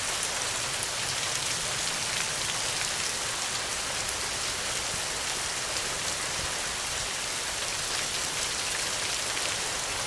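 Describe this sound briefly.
Steady rain: an even, high hiss of falling rain with scattered sharper drop ticks.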